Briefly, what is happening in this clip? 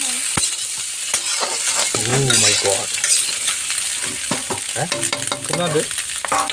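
Potato pieces sizzling as they fry in oil in a black wok, while a spatula stirs and scrapes against the pan in repeated strokes.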